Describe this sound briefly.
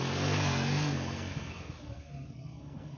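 A motor vehicle passing close by.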